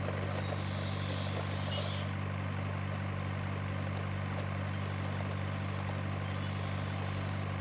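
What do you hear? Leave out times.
Steady, unchanging low drone of an idling truck engine, laid over the toy trucks as they set off.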